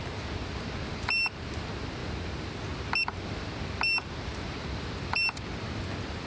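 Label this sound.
power station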